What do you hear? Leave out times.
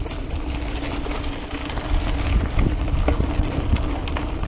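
Bicycle ridden over a gravel path: tyres crunching and the bike rattling in a stream of small clicks, over a low wind rumble on the microphone.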